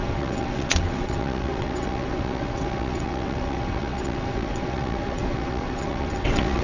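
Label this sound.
keyboard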